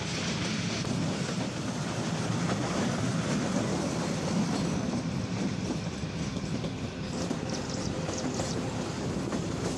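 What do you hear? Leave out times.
Kalka–Shimla narrow-gauge toy train running: steady rumble and clatter of the coach's wheels on the rails, heard from an open coach doorway beside a close stone wall.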